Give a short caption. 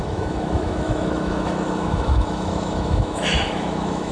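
Wind buffeting the microphone.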